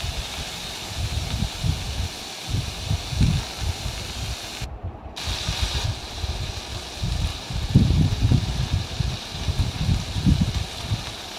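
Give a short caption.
Potato and pumpkin-peel strips sizzling in hot oil in an iron kadai: a steady frying hiss, with irregular low bumps and rustles.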